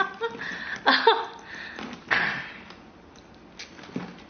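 A woman's short wordless exclamations near the start, then soft handling noise from a canvas duffel bag being lifted and turned by its handles, with a light click about four seconds in.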